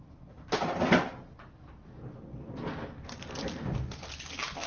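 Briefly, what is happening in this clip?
Handling noise from opening a sealed hockey card box: scattered clicks, taps and rustles of cardboard and plastic packaging.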